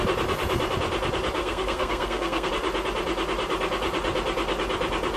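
Lexus IS 220d diesel engine being cranked by its starter motor with an even, repeating rhythm, turning over without firing: the car's crank-no-start fault.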